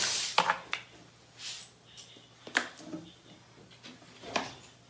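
A baby rummaging in a low cabinet shelf, handling and pulling out objects: a brief rustle, then a few scattered light knocks and clicks.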